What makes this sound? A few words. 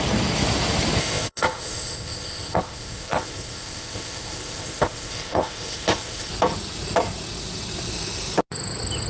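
tool strikes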